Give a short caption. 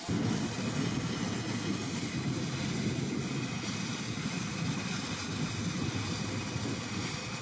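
Sewer-lining equipment running: a small engine and a steady hiss of air, with indistinct voices.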